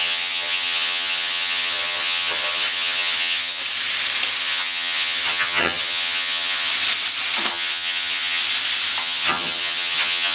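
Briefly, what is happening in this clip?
Sliced pork and onion sizzling steadily in a frying pan.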